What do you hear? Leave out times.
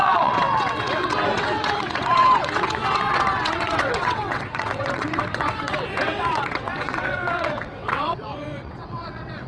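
Spectators shouting on and off.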